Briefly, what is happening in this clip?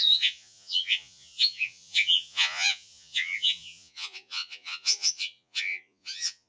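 Long-tailed shrike (cendet) singing.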